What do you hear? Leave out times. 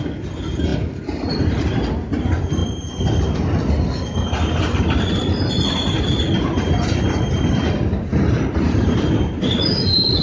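Freight train of oil tank wagons rolling past close by: a steady rumble of steel wheels on rail with scattered clicks, and high wheel squeals coming and going.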